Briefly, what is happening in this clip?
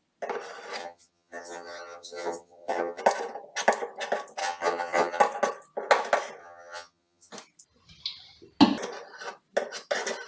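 Hand tool scraping excess plumber's putty off the underside of a metal garbage disposal sink flange, in short irregular strokes with light metallic clinks.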